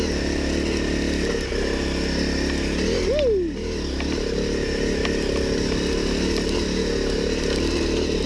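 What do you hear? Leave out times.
A 2017 Honda CRF250L's single-cylinder four-stroke engine running steadily while the bike is ridden.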